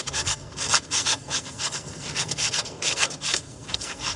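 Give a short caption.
Dropper seatpost, coated in assembly paste, rubbing and scraping inside the bike's seat tube as it is pushed down and worked into place: a run of short scraping strokes.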